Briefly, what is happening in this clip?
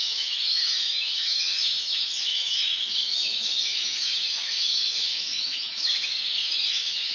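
Many caged Yorkshire canaries chirping and singing together in a dense, unbroken high chorus.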